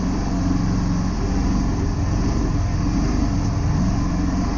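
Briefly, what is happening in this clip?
Can-Am Defender HD10 side-by-side's Rotax V-twin engine running steadily, at an even level throughout.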